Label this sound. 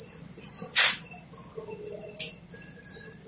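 cricket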